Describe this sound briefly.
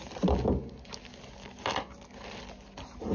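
Thin plastic packaging crinkling and rustling on and off as a small handheld fan is unwrapped from its bag and box.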